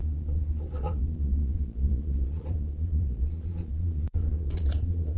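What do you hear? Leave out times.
Pencil scratching on plywood.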